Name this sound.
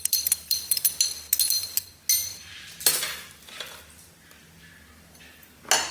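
spoon and glass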